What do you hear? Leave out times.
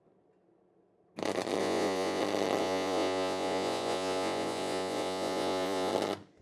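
Electric arc welding on a steel angle-iron bracket.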